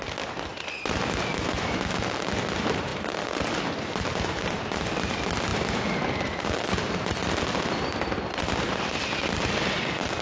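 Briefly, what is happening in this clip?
Mascletà pyrotechnics: firecracker strings going off in a dense, unbroken crackle of sharp bangs, with aerial fireworks bursting overhead.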